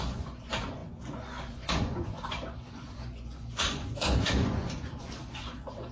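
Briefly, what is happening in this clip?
A spoon stirring raw chopped meat, onion and beer in a crock pot.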